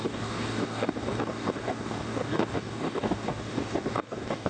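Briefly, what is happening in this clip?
Motorboat engine running steadily at speed, with wind buffeting the microphone.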